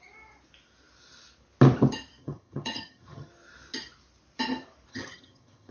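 Eating sounds: cutlery knocking on a plate in a run of short, irregular taps, mixed with chewing and mouth noises; the loudest knock comes about one and a half seconds in.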